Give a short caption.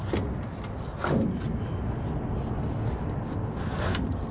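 Semi-truck diesel engine idling steadily.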